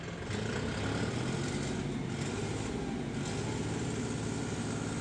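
John Deere 5075E tractor's turbocharged common-rail diesel engine revved up from idle about half a second in, then held steady at high revs, around 2,200 rpm.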